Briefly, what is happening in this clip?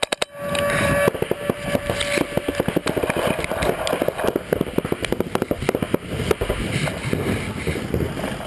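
Paintball markers firing in fast, continuous streams, the shots running together into a steady rattle.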